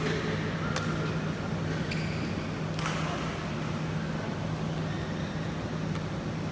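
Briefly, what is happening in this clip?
Badminton rally.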